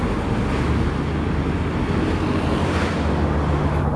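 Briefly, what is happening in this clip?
Road traffic passing close by: the diesel engines of heavy trucks, along with cars and motorcycles, running past on the highway.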